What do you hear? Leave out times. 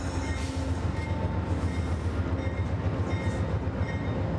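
A VIA Rail passenger train arrives along the platform, growing louder as it approaches. Wheels click steadily over the rail joints, a low rumble runs under them, and a thin high squeal comes from the running gear as the stainless-steel coaches roll past.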